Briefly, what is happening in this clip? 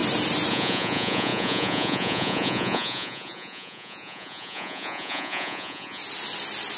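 High-pressure water jets from the nozzles of an automatic bike-wash machine's spray arch, hissing steadily over a motorcycle, with a steady low hum underneath.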